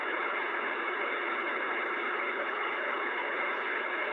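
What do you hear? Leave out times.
Uniden Bearcat CB radio's speaker on AM channel 28 putting out a steady, loud hiss of static, with no voice, while its signal meter shows a weak station held at about 3.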